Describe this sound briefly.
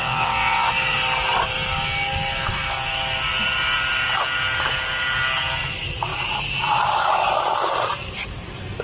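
Notched steel trowel scraped against ceramic floor tiles and their edges, in repeated irregular scraping strokes.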